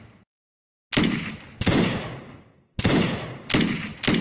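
Gunshots: five sharp shots at uneven intervals, each with a long echoing decay, after the tail of an earlier shot fades at the start.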